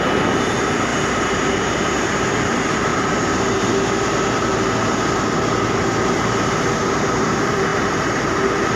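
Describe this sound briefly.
Airbus A330 turbine noise close by on the apron: a steady rush with a high whine and a few steady tones.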